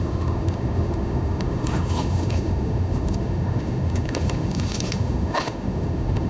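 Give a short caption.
Creamy slime with foam beads being squished, poked and stretched by hand, giving quiet, scattered crackles and small pops.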